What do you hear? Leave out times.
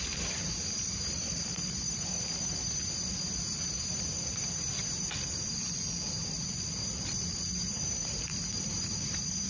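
Steady chorus of insects with two high, unbroken tones. A few sharp clicks sound over it.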